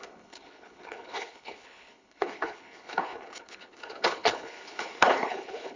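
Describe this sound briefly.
A small cardboard trading-card pack being snipped open with a small cutting tool and pulled apart.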